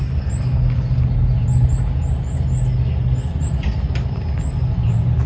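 A low steady rumble with a hum in it, like a motor running, with short faint high chirps now and then and a few light clicks.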